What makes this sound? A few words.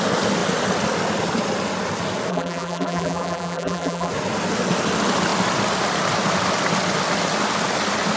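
creek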